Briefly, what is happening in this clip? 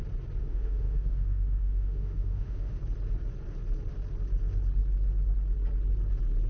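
A river boat's engine running steadily with a low rumble, its loudness swelling and dipping slightly throughout.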